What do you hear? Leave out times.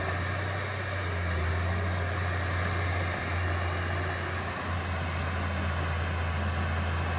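Mitsubishi BD2F bulldozer's diesel engine running steadily with a deep hum while the machine works, its note shifting a few times.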